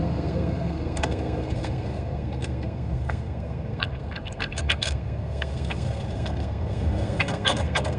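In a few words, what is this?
transmission valve body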